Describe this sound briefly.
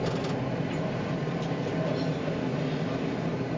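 Tatra T3S tram running along its track, heard from inside the driver's cab: a steady low hum of motors and wheels on rail with occasional clicks.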